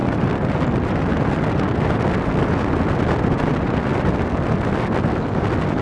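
Wind blowing across the microphone: a steady rushing noise, heaviest in the low end, with no distinct events.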